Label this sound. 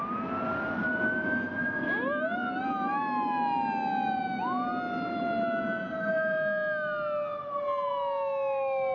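fire truck siren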